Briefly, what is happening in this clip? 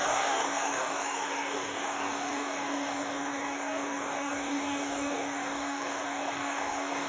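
Handheld hair dryer running steadily, blowing air over a dog's coat.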